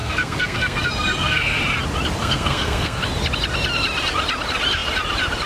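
Many birds calling together in quick, short chirping notes over a steady low rumble.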